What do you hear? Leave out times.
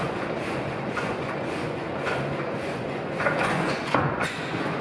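Old Tangye stationary petroleum engine running.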